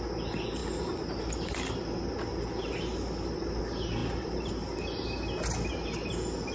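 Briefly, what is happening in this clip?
Cabbage being harvested by hand: a scattering of sharp snaps and cracks as heads and outer leaves are broken off the plants, with leaves rustling between them. A steady chirring of insects runs underneath.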